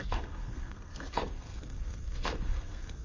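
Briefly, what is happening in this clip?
Fishing kayak on the water: irregular small splashes and knocks against the hull.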